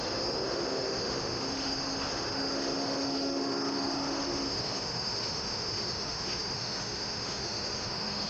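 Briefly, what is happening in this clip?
A steady chorus of crickets makes a continuous high trill.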